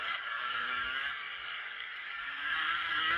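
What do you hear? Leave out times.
Motocross bike's engine under hard throttle, heard from a camera on the bike.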